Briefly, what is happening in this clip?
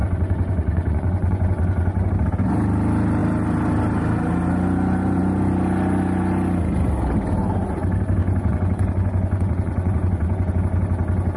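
CFMoto 850 quad's V-twin engine idling steadily.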